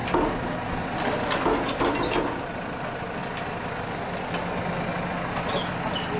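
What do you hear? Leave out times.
Tractor engine idling steadily, with a few knocks and clanks as a person steps up and moves about on the metal footboard of the seed drill hitched behind it.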